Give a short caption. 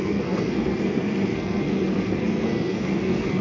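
Steady rumble inside an airliner cabin while it taxis after landing: the jet engines running at low power and the wheels rolling on the taxiway, with a low hum.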